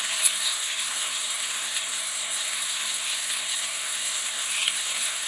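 Diced onion frying in sesame oil in a pan over medium heat: a steady sizzle, with one small click about half a second in.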